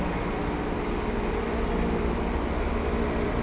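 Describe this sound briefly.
City street traffic.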